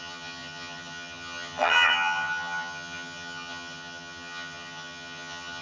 Nkorho Bush Lodge, Sabi Sand Game Reserve, Jackals sounds at night
Jackal sounds at Nkorho Bush Lodge at night.